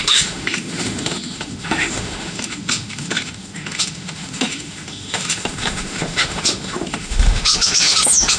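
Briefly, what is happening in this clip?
European starlings squabbling at hanging feeders: wing flutters and sharp clicks of feet and beaks on the feeders.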